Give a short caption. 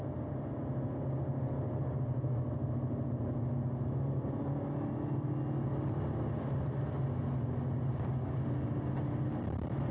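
Supercharged 6.2-litre LT4 V8 of a 2021 Camaro ZL1 1LE under hard track driving, heard from inside the car. Its pitch rises and falls as the car accelerates, shifts and brakes.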